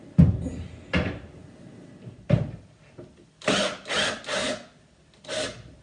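Three sharp wooden knocks as a cabinet door is set down and handled, then a cordless screw gun running in four short bursts, backing the hinge screws out of a wooden kitchen cabinet door.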